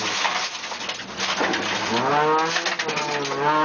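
Ford Escort RS2000's four-cylinder engine, heard from inside the cabin, driven hard on a gravel rally stage. The revs sit low at first, climb about halfway through, dip briefly and climb again near the end, over a steady rush of gravel and road noise under the car.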